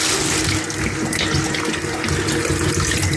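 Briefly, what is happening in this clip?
Kitchen tap running steadily into a stainless steel sink while a fish is gutted and rinsed under the stream, with a few light knocks from handling in the sink.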